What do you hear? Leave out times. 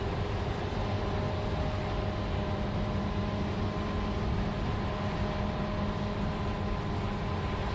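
CLAAS Lexion 750 combine harvester running under load while harvesting soybeans and unloading grain through its auger. It makes a steady, unbroken machine drone with a few constant pitched tones.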